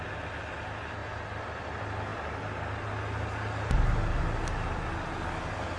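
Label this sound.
background noise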